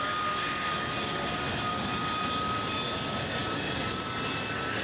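Two-seat Harrier's Pegasus turbofan jet engine running as the jet taxis along the runway: a steady, loud rush of jet noise with a high whine held throughout.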